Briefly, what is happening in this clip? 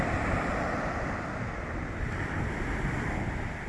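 Small waves breaking and washing up a sandy beach, a steady surf noise, with wind rumbling on the microphone.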